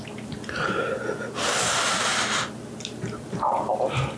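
A person's breathing while eating, with one long breathy rush about one and a half seconds in, followed by faint small mouth and eating clicks.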